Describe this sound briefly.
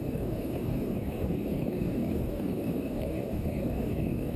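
Car driving.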